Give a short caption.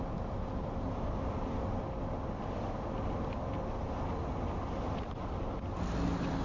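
Inside a highway bus cruising on an expressway: a steady rumble of engine and road noise.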